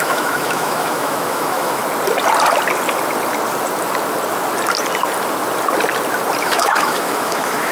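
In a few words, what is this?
bird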